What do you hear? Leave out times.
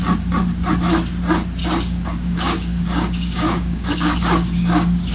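A flat paintbrush rubbing acrylic paint into fabric stretched in an embroidery hoop.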